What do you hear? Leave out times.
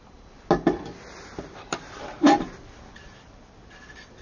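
Stainless-steel heater attachment for a camping gas stove being handled and fitted together: metal parts clinking, tapping and rubbing against each other.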